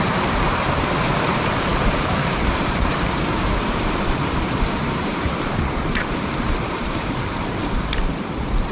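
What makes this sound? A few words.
stream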